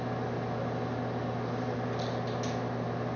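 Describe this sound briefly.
Steady electrical hum of a small motor, like a ventilation fan, with a few faint light ticks, likely a small hex key clicking against the metal holder post as the set screw is turned.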